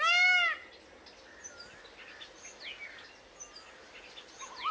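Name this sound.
peacock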